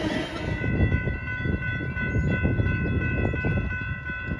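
Metrolink commuter train rolling through a grade crossing, with a low rumble and rapid wheel clicks. About a second in, the high rushing noise of the passing cars drops away and a steady chord of high ringing warning tones stands out over the rumble.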